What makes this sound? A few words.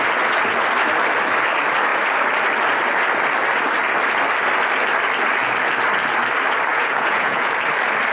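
applause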